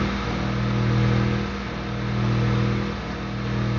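A running machine's steady, low hum with several pitches, swelling and dipping about every second and a half.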